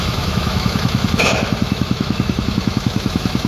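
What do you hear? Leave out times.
Diesel construction machinery running steadily, with a couple of sharp knocks. In the last part a fast, even pulsing grows louder: a tamping rammer pounding soil.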